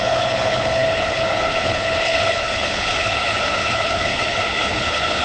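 Class 319 electric multiple unit 319425's traction motors whining at a nearly steady pitch, heard inside the carriage, over a constant low rumble of the running train.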